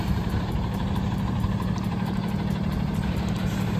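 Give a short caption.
Tow truck's engine idling steadily, with a few brief hissing sounds over the drone.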